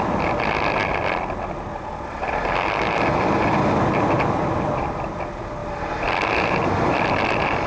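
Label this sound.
vehicle engine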